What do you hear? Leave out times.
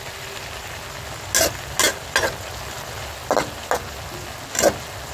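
Metal spatula scraping and clanking against a steel wok during stir-frying, over a steady sizzle.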